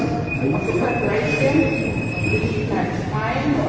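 A single voice singing through a church PA, with held notes ringing in the reverberant hall. A thin, steady high whistle sounds under the voice for the first couple of seconds and stops.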